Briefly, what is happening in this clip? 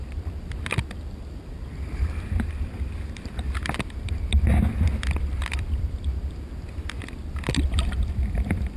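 Muffled underwater sound from a submerged camera in shallow water: a steady low rumble of moving water with a dozen or so sharp knocks and clicks scattered through it.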